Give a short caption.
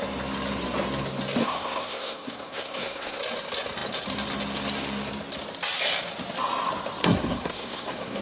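Automated chewing-gum dosing and packaging line running.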